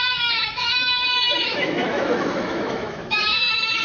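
An actor's high, held vocal squeal, a deliberate nonsense noise for the 'Ball of Noise' theatre game, slightly wavering in pitch. It sounds twice: a long call of nearly two seconds at the start, a rougher noisy stretch, then a shorter call near the end.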